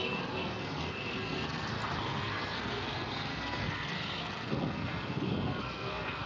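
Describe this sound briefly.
Heavy rain falling steadily, with street traffic mixed in.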